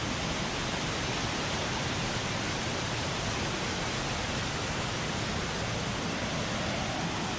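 A small waterfall pouring down through a rocky gorge, heard close up as a steady, loud rush of water.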